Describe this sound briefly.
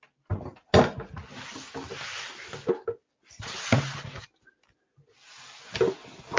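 Handling noise as a camera or phone is moved and repositioned: irregular rustles and knocks in several separate bursts.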